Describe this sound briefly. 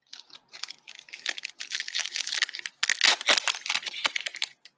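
Foil wrapper of a Panini Mosaic basketball card pack crinkling and tearing as the pack is opened.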